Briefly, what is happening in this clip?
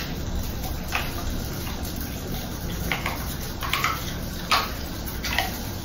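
Toothbrush scrubbing a wet dog's teeth: faint, short, wet scratchy strokes coming irregularly, over a low steady hum.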